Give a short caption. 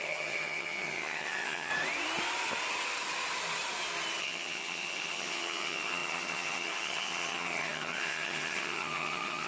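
2000 W corded electric chainsaw with a 12-inch bar running while cutting through a log. Its motor whine sinks in pitch as the cut loads it and climbs again as the load eases, several times over.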